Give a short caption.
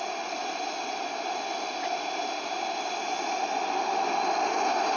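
Artes Rhino turbine of an RC model Eurofighter jet running: a steady rushing hiss with a high whistling whine, growing steadily louder.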